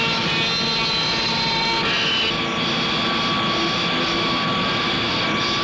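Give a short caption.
Milling machine running, its cutters shaping steel rifle receiver billets under a flood of coolant.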